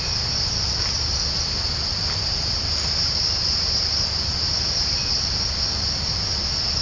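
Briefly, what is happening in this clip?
Steady high-pitched insect chorus, like crickets, with a faint pulsing shimmer.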